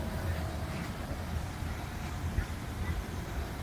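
Steady low background rumble with no distinct sound events.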